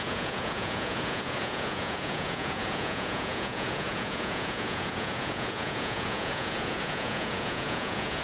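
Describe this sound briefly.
Loud, steady rush of the Upper Düden Waterfall, water pouring and churning over the falls as an even noise.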